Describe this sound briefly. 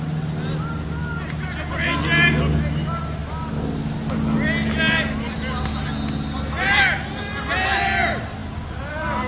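Scattered shouts and calls from players and spectators at an outdoor lacrosse game.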